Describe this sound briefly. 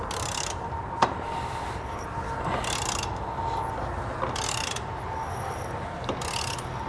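Torque wrench ratcheting as trailer hitch bolts are torqued down.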